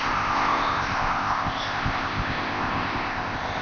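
Road traffic passing on a busy multi-lane avenue: a steady rush of car tyres and engines, a little louder through the middle.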